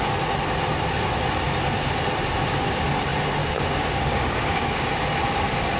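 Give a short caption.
Steady outdoor noise with a MARC commuter train approaching, getting gradually louder.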